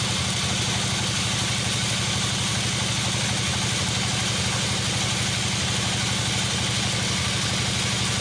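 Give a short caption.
Band sawmill running steadily, its drive giving a constant low hum.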